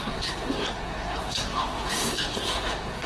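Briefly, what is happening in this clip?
Close-up eating sounds: chewing and wet mouth clicks as soft braised pork belly and rice are eaten, in an irregular stream of short clicks and smacks.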